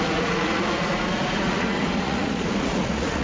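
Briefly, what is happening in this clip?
A low-flying aircraft passes overhead with a loud, steady engine drone.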